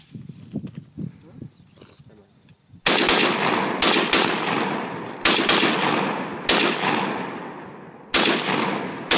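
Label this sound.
rifle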